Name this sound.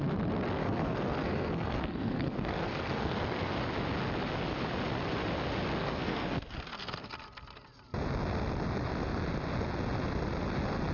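RC jet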